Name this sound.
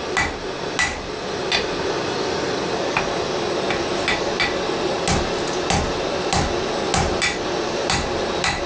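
hammer on anvil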